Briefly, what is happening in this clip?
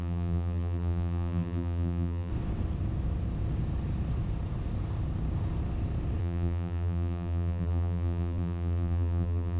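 Honda Rebel 1100 DCT's parallel-twin engine running steadily while cruising at highway speed, mixed with heavy wind rush on the microphone.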